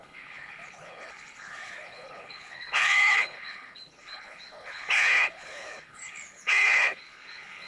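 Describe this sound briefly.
A rookery: many rooks calling at once in a steady clamour, with about eight louder, harsh caws from nearer birds at irregular intervals.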